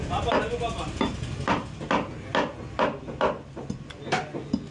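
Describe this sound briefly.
Butcher's cleaver chopping mutton on a chopping block.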